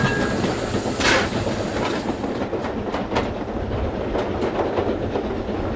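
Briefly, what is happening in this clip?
Heritage steam train carriage running along the track: a steady rumble with wheels clicking over the rail joints.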